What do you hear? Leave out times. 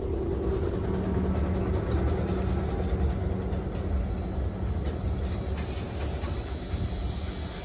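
A heritage steam train rolling slowly past along a platform: a steady low rumble of wheels on the rails.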